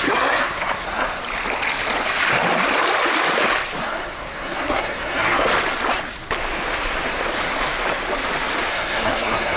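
Small waves lapping and washing up a sandy beach close to the microphone, several washes one after another, the biggest about two and a half to three and a half seconds in.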